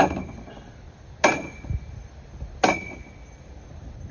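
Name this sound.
sledgehammer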